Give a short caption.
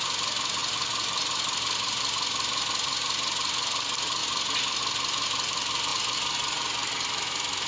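2007 Subaru Outback's 2.5-litre EJ25 flat-four petrol engine idling steadily.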